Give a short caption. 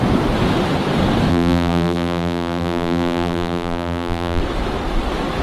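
Sea water rushing and washing along the hull of a sailboat under sail, a steady wash of noise.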